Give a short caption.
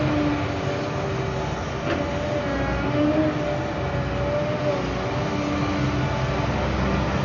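Caterpillar 316E L hydraulic excavator working: its diesel engine runs steadily under load with a wavering whine over the drone.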